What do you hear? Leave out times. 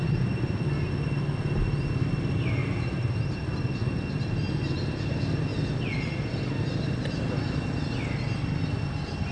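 Outdoor ambience.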